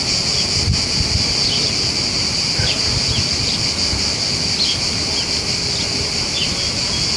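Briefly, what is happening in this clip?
Cicadas singing in a steady, unbroken high buzz.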